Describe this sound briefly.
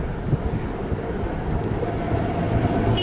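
Urban road traffic noise with vehicle horns tooting several times.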